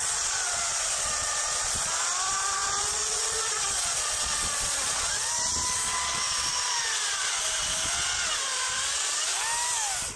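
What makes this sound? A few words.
chainsaw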